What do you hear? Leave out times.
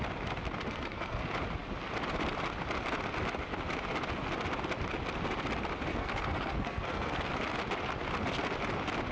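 Loud, steady rush of freefall wind buffeting a skydiver's helmet-camera microphone.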